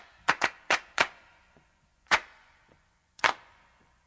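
A series of sharp percussive hits, about seven, in an uneven rhythm: four close together in the first second or so, then two more spaced farther apart, each dying away quickly.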